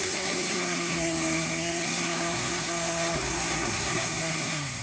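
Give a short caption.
Gas chainsaw idling.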